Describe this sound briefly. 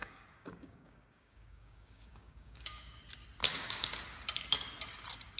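Metal tools and car parts clinking, rattling and knocking as they are handled.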